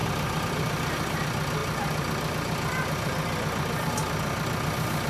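Diesel engine of a JCB 3DX backhoe loader idling steadily.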